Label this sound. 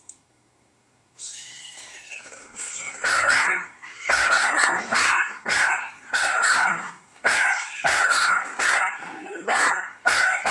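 dog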